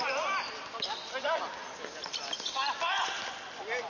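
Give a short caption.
Futsal ball being kicked and bouncing on a hard court, sharp knocks scattered through.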